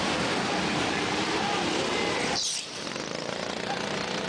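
Go-kart engines running hard on a track, a loud steady drone; about two and a half seconds in a brief high squeal cuts through and the level dips for a moment before the engine noise comes back with a fluttering pulse.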